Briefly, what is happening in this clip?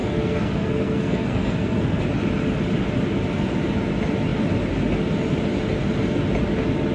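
Diesel locomotive bringing a passenger train in, with a steady engine rumble.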